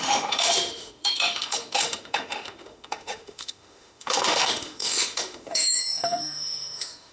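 Hand tools clicking and clinking against a steel trailer bracket as its mounting bolts are tightened, in irregular clicks and knocks. About six seconds in there is a short, ringing metallic clink.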